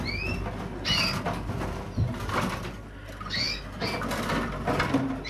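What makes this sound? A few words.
canary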